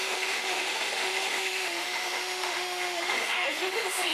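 Immersion blender motor running steadily, held still at the bottom of a tall cup of oil, egg and chipotle peppers as the mix emulsifies into mayonnaise. Its pitch wavers in the last second or so.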